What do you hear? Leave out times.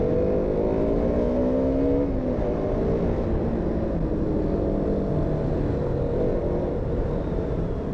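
KTM Duke motorcycle engine running under way, ridden with its clutch plate gone.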